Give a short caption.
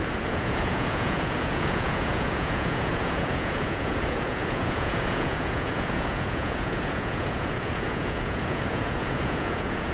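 Honda Rebel motorcycle engine running at road speed, heard under heavy wind noise on the handlebar-mounted camera.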